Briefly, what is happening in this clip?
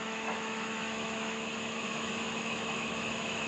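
Horizontal log bandsaw machine running steadily: a continuous hum with a steady pitch under a hiss.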